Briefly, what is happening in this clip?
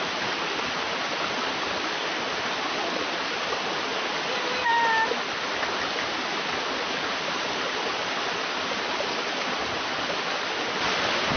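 Small woodland waterfall splashing steadily into a shallow stream pool.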